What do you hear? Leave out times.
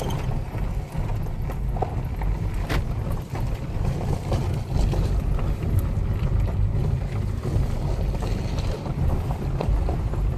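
Car cabin noise while driving slowly over a gravel drive: a steady low rumble of engine and tyres.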